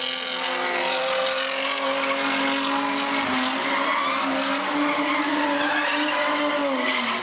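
Drift cars sliding sideways through the turn: engine held at high revs, its pitch wavering with the throttle and dipping near the end, over steady tyre squeal.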